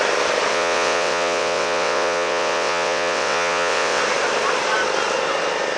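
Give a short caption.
Surf breaking on a sandy beach, with the chatter of people on the shore and a steady hum.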